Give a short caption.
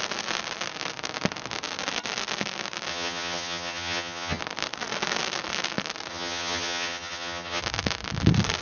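Zeus Fireworks Thor's Ti Crackle, a 19-shot titanium crackle cake, firing: a continuous dense crackling throughout, with a few low thumps.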